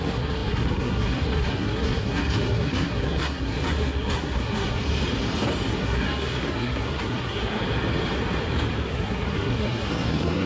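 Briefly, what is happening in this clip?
Freight train of Eanos open-top wagons rolling past at speed: a loud, steady rumble of wheels on rails, with clusters of sharp clicks and clatter from the wheels.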